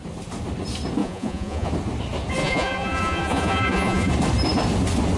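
JR West 223 series electric train running, heard from inside the car: a steady low rumble with wheels clacking over rail joints. About halfway through a steady high whine joins in.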